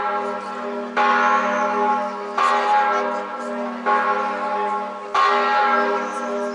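Church bell in the bell tower of Atri Cathedral tolling: one strike about every one and a half seconds, each ringing on into the next.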